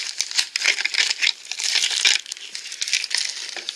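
Crinkling and rustling of clear plastic packaging being handled and pulled off a small hard plastic toy gift box, with many sharp clicks. Dense for the first two seconds or so, then sparser and quieter.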